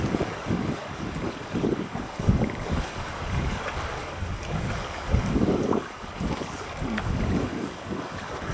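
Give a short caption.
Wind buffeting the microphone in irregular gusts over choppy water lapping against a concrete seawall.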